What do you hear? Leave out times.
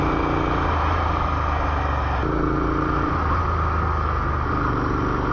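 Royal Enfield 650 parallel-twin motorcycle engine running on the move, its note shifting a few times as the throttle changes, over a steady rush of wind. At this high altitude the engine is down on power.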